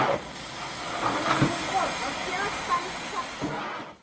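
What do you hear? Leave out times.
Steam hissing steadily from a GWR Manor class 4-6-0 steam locomotive.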